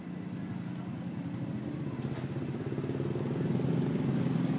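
Small motorcycle engine running, growing steadily louder as it comes closer.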